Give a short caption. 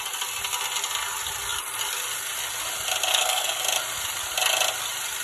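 A drill spinning a dryer vent brush fitted with string trimmer line inside a 1968 Corvette's steel frame rail: the whirling line scrapes and slaps the inside wall in a fast, even clatter, knocking loose rust and scale from inside the frame.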